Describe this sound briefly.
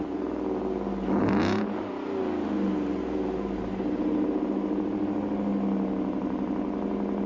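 Ford F-150's 5.0 Coyote V8 idling through a Corsa Sport exhaust while still warming up after a cold start, with four quick throttle blips, each a brief rise and fall in pitch.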